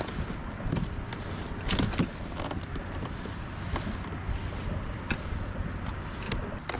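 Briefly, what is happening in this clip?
Wind buffeting the microphone in a low, steady rumble, with scattered knocks and clatter of fishing gear and a landing net being handled in a kayak.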